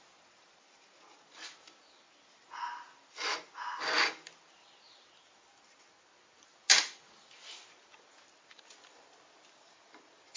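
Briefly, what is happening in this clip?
Steel rods and hand tools being picked up and set down on a steel workbench top: several short bouts of metallic clanking and rattling with quiet gaps between them.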